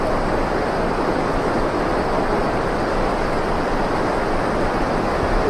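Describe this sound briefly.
Steady outdoor ambience: an even rushing noise.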